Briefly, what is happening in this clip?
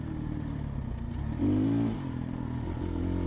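Dirt bike engine under way on a rough trail, its pitch rising and falling constantly with the throttle.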